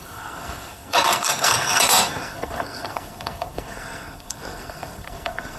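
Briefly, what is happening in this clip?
Steel lathe cutting tool being handled and fitted at the toolpost.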